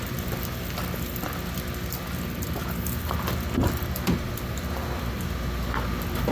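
Light rain pattering steadily. A little under four seconds in, the driver's door of a 2004 Chevrolet 3500 pickup clunks as it is unlatched and swung open, the loudest sound, followed by a few softer knocks.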